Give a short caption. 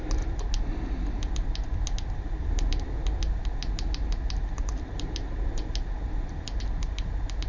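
Irregular sharp clicks of buttons being pressed to step through a camera's on-screen settings menu, some in quick pairs.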